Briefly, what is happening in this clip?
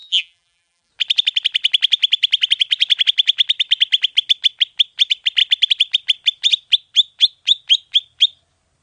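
Green leafbird (cucak ijo) lure call.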